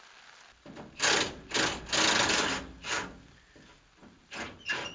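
Hand socket ratchet clicking in a series of strokes, the longest about a second, while a rear leaf spring bolt is worked loose. There is a brief high squeak near the end.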